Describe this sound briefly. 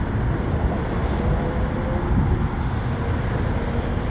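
Steady vehicle and road-traffic noise with a low rumble that swells and eases, and no single distinct event standing out.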